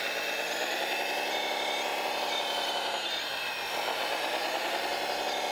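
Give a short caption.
A 1/14-scale RC construction model's motors running, their whine rising and falling in pitch again and again as the machine speeds up and slows while working.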